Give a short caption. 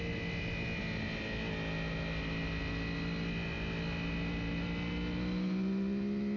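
Yamaha YZF-R1 inline-four engine heard from on board at track speed, with wind rushing past. It revs up hard through the gears, its pitch dropping sharply at each upshift.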